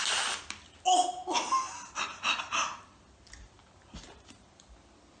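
A whipped-cream aerosol can sprays in one short hiss about half a second long. Then a person's voice makes brief wordless sounds for about two seconds.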